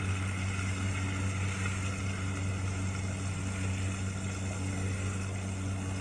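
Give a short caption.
Steady hiss of a portable gas canister stove burning under a lidded frying pan, over a low steady hum.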